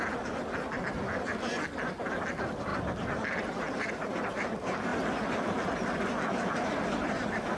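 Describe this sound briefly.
A large flock of hundreds of domestic ducks on a pond, quacking continuously, with many calls overlapping.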